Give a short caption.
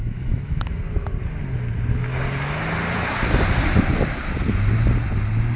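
A 4x4 SUV's engine revving up and down as it spins and slides through mud.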